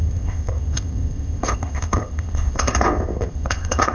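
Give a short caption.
Red fox cub eating from a ceramic plate.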